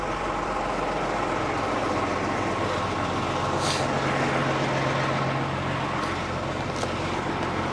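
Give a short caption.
Tractor engine running steadily at a low idle, with a few light clinks over it.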